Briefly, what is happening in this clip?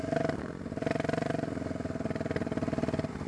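Single-cylinder dirt bike engine running steadily under throttle while riding a rough trail.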